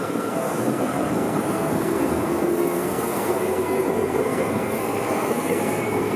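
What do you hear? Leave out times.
Electric commuter train running close by on the rails, its motors whining in several tones that climb steadily in pitch as it gathers speed, over loud wheel-on-rail noise.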